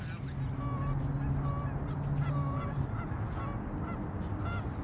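Several geese honking repeatedly, short calls about two a second at slightly different pitches, with a low steady hum under the first few seconds.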